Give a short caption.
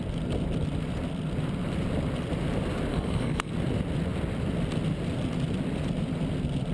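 Steady rush of wind over a bicycle-mounted camera's microphone, with tyre and road noise from riding at speed.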